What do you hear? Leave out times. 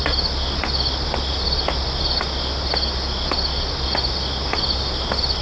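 Crickets chirping steadily over a low background hum.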